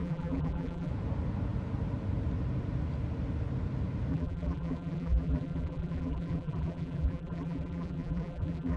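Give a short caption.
Steady low rumble of distant traffic, with a faint constant hum above it.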